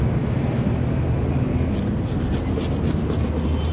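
Steady street-traffic rumble. From about halfway, a run of quick clicks and rattles from jhal muri being stirred and tossed in a plastic bucket.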